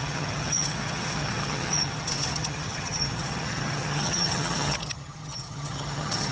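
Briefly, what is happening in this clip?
Farm tractor engine running steadily as it pulls a wide fertilizer spreader across the ground.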